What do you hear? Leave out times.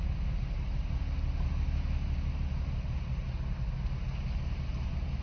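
Steady low rumble of a boat under way, with water and wind noise.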